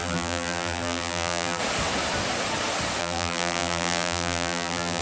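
Ocean waves breaking on a shore: a steady, even rush of surf.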